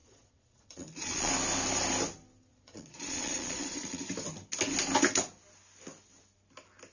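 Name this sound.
sewing machine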